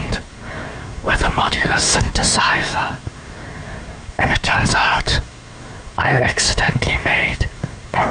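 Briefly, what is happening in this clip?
Whispered speech in short phrases with brief pauses between them, in ASMR style, with a few small clicks.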